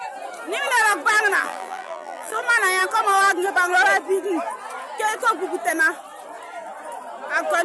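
Several people's voices, loud and excited, talking and calling out over one another in bursts, with a quieter stretch about five seconds in.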